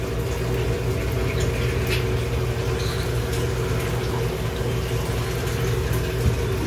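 Steady hum of aquarium pump equipment with water running through the tank system.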